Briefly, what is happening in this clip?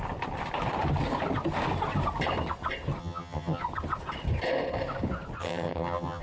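A flock of chickens clucking.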